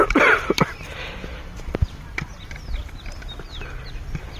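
A child's short voiced call at the very start, with a couple of sharp clicks, then a quiet stretch of scattered light clicks and faint high chirps.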